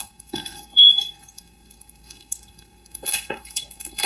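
King crab leg shell being cut open: a few short, sharp crunches and cracks, the loudest near the end.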